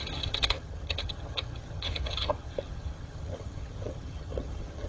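Mid-1970s transistor radio under repair giving short bursts of rapid clicking and crackling for about the first two and a half seconds. A faint steady low hum sits underneath.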